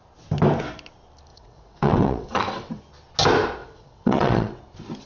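Ball-peen hammer blows on steel, knocking an old axle bearing out of its pocket: four hard strikes roughly a second apart, with a couple of lighter taps between, each ringing briefly.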